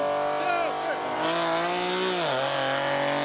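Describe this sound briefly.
Nissan VQ37 3.7-litre V6 engines at full throttle in a roll race, revs climbing steadily with a drop in pitch at each upshift.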